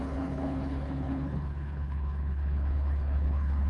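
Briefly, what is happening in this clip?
Brushless electric motor of a Fastwave Tiger Shark RC boat whining at speed on the plane.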